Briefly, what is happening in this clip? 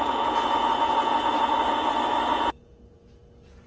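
Small lathe motor spinning a ring on its mandrel with a steady whine.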